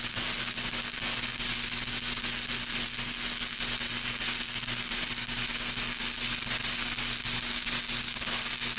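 Stick welding with a 1/8-inch 7018 electrode: the arc crackles and sizzles steadily as a bead is run, with a steady low electrical hum underneath.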